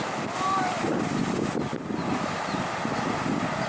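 Wind buffeting the microphone outdoors, a steady noisy rush, with a single sharp click about two seconds in.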